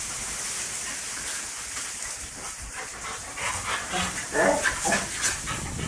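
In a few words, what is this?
dog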